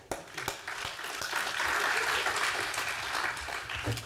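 Audience applauding: a few single claps in the first second and a half, then clapping from the whole room that fades toward the end.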